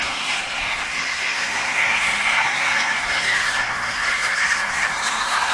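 Exothermic magnesium cutting rod burning in an oxygen stream as it melts through a seized steel pin: a steady, loud, hissing roar with crackle, dropping slightly in pitch near the end.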